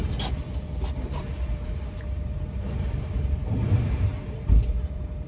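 Steady low rumble heard from inside a parked car, with scattered light clicks and rustles and one heavy thump about four and a half seconds in.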